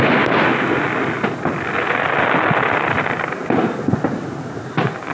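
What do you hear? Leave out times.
Fireworks display.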